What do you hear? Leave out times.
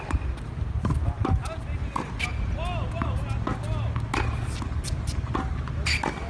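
Tennis balls struck by rackets and bouncing on a hard court during a rally.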